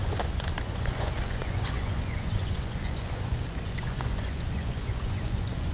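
Steady low outdoor background noise with scattered faint, short chirps and clicks.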